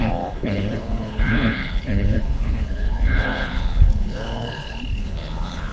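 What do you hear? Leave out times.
Herd of wildebeest calling: many short calls overlap one after another over a low rumble.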